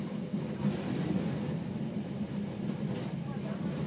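Hakone Tozan Railway electric train running along the mountain line, heard from inside the front car: a steady rumble of wheels on rails and running gear.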